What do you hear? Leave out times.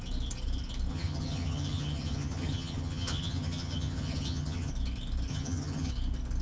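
Sportfishing boat's engine idling with a steady low rumble, heard from on deck.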